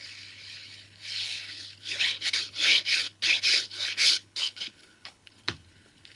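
Plastic tip of a liquid glue bottle scraping along kraft cardstock in a run of short rubbing strokes as glue is squeezed out, then a single knock about five and a half seconds in as the bottle is set down.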